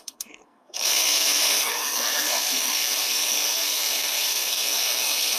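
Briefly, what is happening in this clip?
Cordless electric ratchet with a 12 mm socket backing out a transmission fluid cooler bolt.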